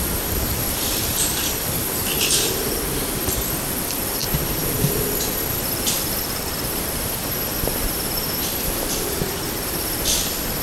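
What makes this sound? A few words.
insect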